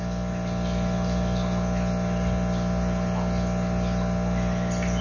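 Steady low electric hum from running aquarium equipment such as air pumps or a filter pump, with a faint wash of moving water.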